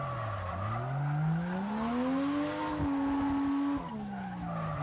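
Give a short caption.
Drift car's engine heard from inside the cabin, revving up and down again and again as the car slides through corners, with tyres squealing.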